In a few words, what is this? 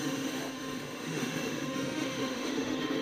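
freight train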